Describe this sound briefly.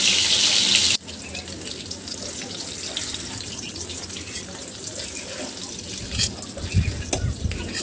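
Hilsa fish steaks frying in hot oil in a pan.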